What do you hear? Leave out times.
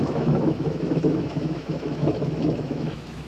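A long roll of thunder over steady rain.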